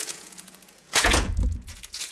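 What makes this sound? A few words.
plastic film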